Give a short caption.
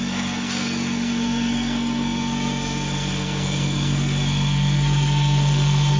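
Hydraulic power unit of an Enerpat automatic metal swarf baler, its electric motor and pump running with a steady hum and whine.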